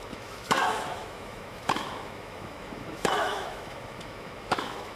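Tennis ball struck back and forth by racket strings in a baseline rally on a grass court: four sharp hits, one every second and a half or so.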